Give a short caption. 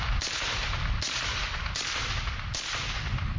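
Suppressed 7.62x39 AR-style rifle fired semi-automatically in quick succession.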